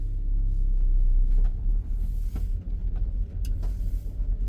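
Car on the move: a steady low rumble of engine and road noise, with a few light ticks.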